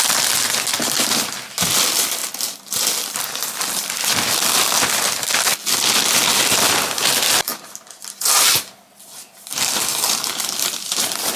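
Plastic mailer bag crinkling and rustling in irregular bursts as clothes are packed into it, with a lull about seven and a half seconds in.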